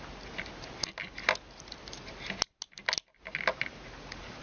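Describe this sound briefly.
Small plastic clicks and taps, scattered irregularly, as the clear plastic gearbox and motor of a mechanical light timer are handled and pressed back together, over a faint steady hiss.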